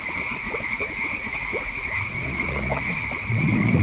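Frogs croaking in a steady chorus, with many short croaks and a deeper, drawn-out call in the second half.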